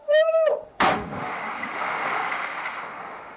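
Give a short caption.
A short shout.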